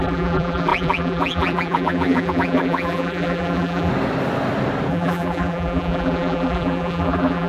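Scania R520 truck's V8 diesel engine running as the truck drives past, with steady tyre and road noise. About a second in, a quick run of short high chirps, about four or five a second, lasting roughly two seconds.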